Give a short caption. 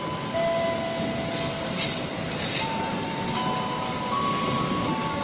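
Long-distance passenger train's stainless-steel coaches rolling past at close range in a steady rumble, with wheel squeal sounding as a run of thin tones at shifting pitches.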